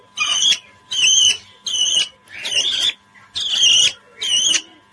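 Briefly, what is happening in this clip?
Young cockatiel chick calling over and over.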